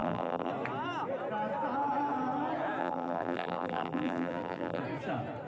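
Overlapping human voices throughout, several people talking or calling out at once, with no other sound standing out.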